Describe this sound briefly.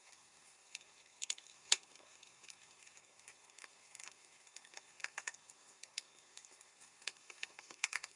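Small precision screwdriver turning tiny screws out of a laptop's plastic bottom case: a scatter of light clicks and ticks.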